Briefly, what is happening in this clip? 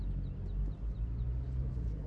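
An ITT Schaub-Lorenz Tiny 33 portable transistor radio being tried out by hand: a steady low rumble.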